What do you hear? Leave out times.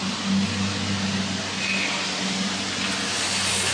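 Mack EconoDyne turbocharged diesel engine idling.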